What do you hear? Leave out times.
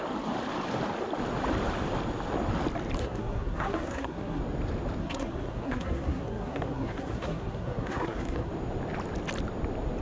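Steady rush of moving water.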